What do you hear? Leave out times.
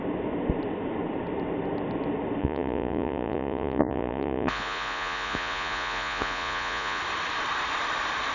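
Lower Lewis Falls rushing steadily, heard from behind the falling curtain as the water pours into the plunge pool. A few sharp ticks stand out over the rush.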